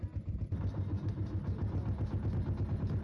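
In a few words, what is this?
truck engine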